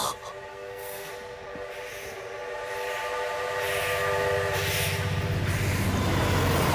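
Steam locomotive whistle sounding one long chord of several tones, after two short sharp bursts at the start. Partway through, the locomotive's low rhythmic running noise and steam hiss come in and build steadily louder toward the end.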